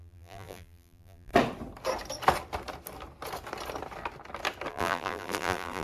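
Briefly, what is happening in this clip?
An action figure's cardboard box being opened and its clear plastic blister tray slid out and handled.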